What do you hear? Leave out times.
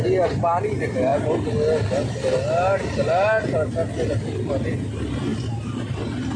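Steady low drone of the turboprop engines heard inside the cabin of the Yeti Airlines ATR 72 in flight.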